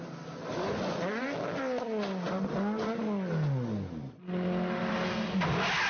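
Rally car engine at speed, the pitch rising and falling with throttle and gear changes. About four seconds in it cuts to another rally car coming on hard, its engine tone under a loud rushing noise.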